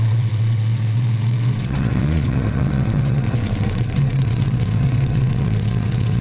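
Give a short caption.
KTM RC8's V-twin engine pulling the bike along at road speed, heard from on board, with wind rush over it. The engine note holds steady for long stretches and changes pitch a few times as the throttle and gears change.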